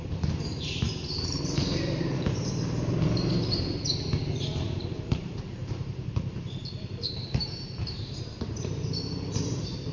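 Basketball bouncing on a hard court in play, with repeated sharp dribble thuds, short high sneaker squeaks and players' voices in the background.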